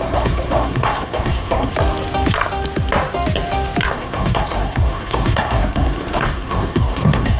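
Spatula stirring and scraping in a frying pan, knocking on the pan about twice a second, over the sizzle of a keema (minced meat) mixture frying in oil.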